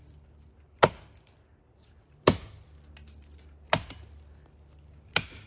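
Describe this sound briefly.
An axe chopping into a standing tree trunk, cutting the felling notch.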